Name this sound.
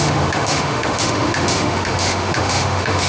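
ratchet wrench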